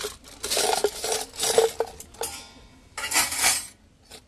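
Stainless steel spoons and forks clattering and jangling as they are tipped from a cutlery holder into an Innerspace stainless steel cutlery tray. The clatter comes in about four bursts, then a few small clinks near the end.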